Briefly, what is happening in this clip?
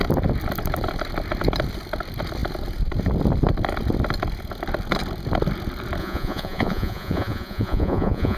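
Mountain bikes rolling over a dirt forest trail, a continuous rough rumble of tyres on earth with irregular clicks and rattles, mixed with wind buffeting the microphone.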